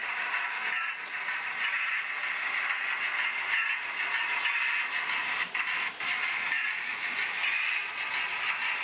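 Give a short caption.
Model railway trains running on the layout: a steady mechanical whirr of small locomotive motors and wheels rolling on the track, with no pauses.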